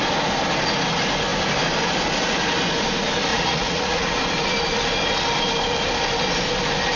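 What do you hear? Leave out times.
Empty coal hopper cars of a freight train rolling past at a steady pace: a continuous, loud rolling noise of steel wheels on rail, with a faint squeal running through it.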